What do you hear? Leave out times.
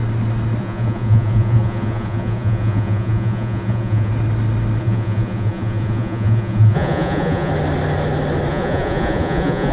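Light aircraft's Rotax four-cylinder engine and propeller running steadily.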